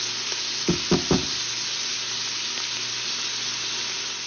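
Sliced onions sizzling in hot oil in an Instant Pot's stainless steel inner pot on sauté mode, a steady frying hiss. About a second in come three quick knocks close together, typical of the spatula hitting the pot while stirring.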